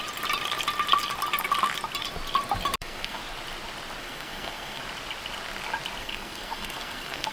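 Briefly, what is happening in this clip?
A thin stream of hot water pouring steadily from a gooseneck kettle onto coffee grounds in a paper filter cone, a slow pour-over brew.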